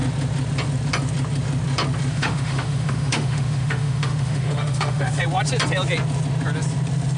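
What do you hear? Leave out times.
Jeep engine idling steadily in park.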